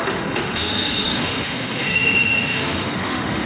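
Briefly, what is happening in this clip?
Norfolk Southern double-stack intermodal freight cars rolling past close by, with a steady rumble and clatter of wheels over the rails.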